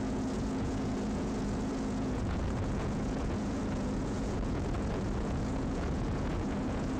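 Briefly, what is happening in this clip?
Motorboat running at speed: a steady engine hum under heavy wind rush on the microphone and water noise.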